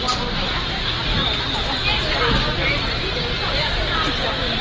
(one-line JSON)
{"title": "Yumin St., North Dist., Tainan City - In the Market", "date": "2017-02-18 10:45:00", "description": "Outdoor market, Traffic sound, Sellers selling sound", "latitude": "23.00", "longitude": "120.20", "altitude": "14", "timezone": "Asia/Taipei"}